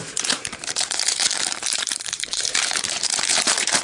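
Thin trading-card pack wrapper being torn open and crinkled by hand: a dense run of sharp, irregular crinkles.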